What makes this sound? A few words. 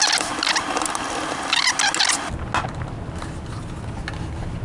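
screwdriver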